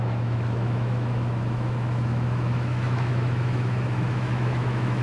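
Heavy engine running at a steady low drone, with a rough rumbling noise over it.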